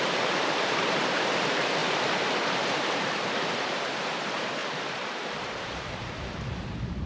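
Steady rush of a fast-flowing creek over rocks, fading out over the last few seconds. A low vehicle rumble comes in near the end.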